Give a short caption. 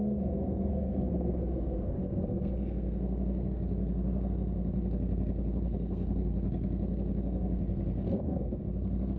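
Motorcycle engine accelerating through the gears.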